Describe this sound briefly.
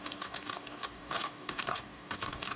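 Makeup sponge dabbing acrylic paint through a cardstock stencil onto a paper journal page.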